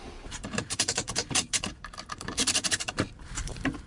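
Cordless drill driving pocket screws into particle board: two spells of quick clicking and scratching, about a second in and again near three seconds.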